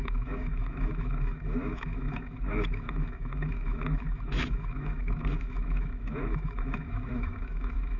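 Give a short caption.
Ride noise on a handlebar-mounted GoPro HD HERO2 as a mountain bike rolls over rough grass: a heavy low rumble of wind and vibration with many small knocks and rattles from bumps.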